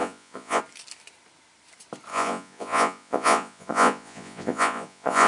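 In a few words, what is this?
scraper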